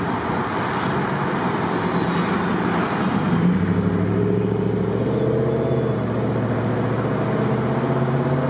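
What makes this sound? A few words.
vehicle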